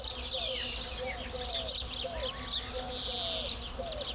Morille, Spain - Birds at daybreak
Morille (salamanca, ES) Countryside birds, daybreak, mono, rode NTG3, Fostex FR2 LE